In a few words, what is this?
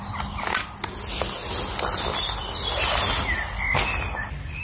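gun action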